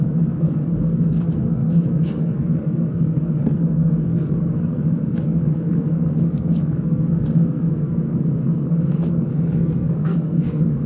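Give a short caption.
Scattered light clicks and taps of small FPV drone parts and screws being handled on a workbench, over a steady low hum.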